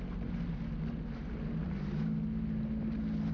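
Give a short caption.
Sea-Doo personal watercraft engine running under way, with wind noise on the microphone.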